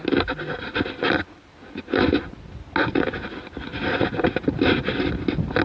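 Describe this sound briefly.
Inline skate wheels on asphalt as the skater pushes off and gathers speed.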